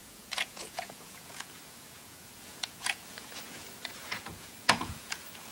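Handling noise from a handheld phone and toy gun: scattered light clicks and taps, with one louder dull thump about four and a half seconds in.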